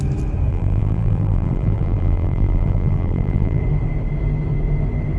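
A loud, steady, deep rumble with a faint high, even tone held through it.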